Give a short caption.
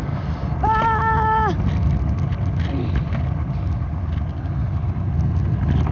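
Steady low rumble of wind buffeting a phone microphone while riding a scooter.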